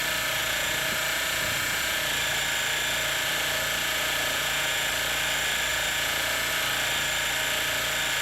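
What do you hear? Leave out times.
Radio-controlled model helicopter in flight, its motor and rotors heard up close as a loud, steady whine at an even pitch.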